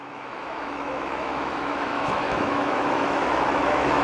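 Boeing 777-200 airliner taxiing after landing, its twin turbofan engines running with a steady rushing noise and a held humming tone. The sound fades in at the start and grows steadily louder as the jet draws closer.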